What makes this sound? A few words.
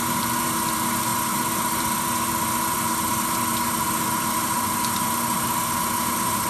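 milling machine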